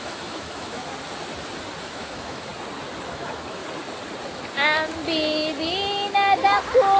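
Steady rush of a waterfall pouring into a pool. About two-thirds of the way in, a high voice joins with a few long, held notes.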